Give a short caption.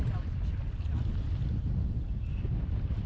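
Wind buffeting an action camera's microphone on open water.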